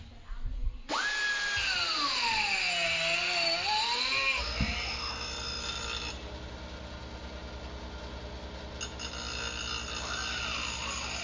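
High-speed die grinder grinding metal out of a tube so the two halves slip together. Its whine starts about half a second in and dips sharply in pitch as the bit bites under load, then rises again. It drops to a low hum for a few seconds, then grinds again near the end.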